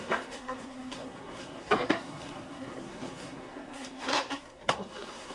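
Bakery kitchen work sounds: a handful of sharp knocks and clanks of pans and equipment being handled, over a steady machine hum that stops about four and a half seconds in.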